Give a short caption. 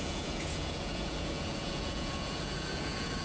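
Renfe Class 449 Media Distancia electric multiple unit standing at a platform, its onboard equipment humming steadily.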